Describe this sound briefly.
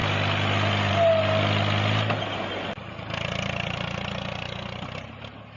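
An engine or motor running steadily.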